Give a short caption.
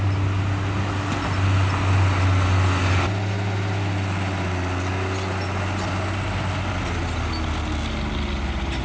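Diesel engines of heavy earthmoving machinery at work, a bulldozer and a ten-wheel dump truck, running steadily with the engine pitch rising and falling as they work under load.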